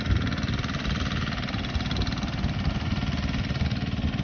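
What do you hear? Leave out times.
Single-cylinder diesel engine of a Kubota two-wheel walking tractor running steadily under load as it pulls a boom sprayer, with rapid even firing pulses.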